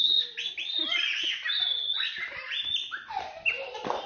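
A toddler's high-pitched squeals, a string of short rising and falling shrieks repeated several times.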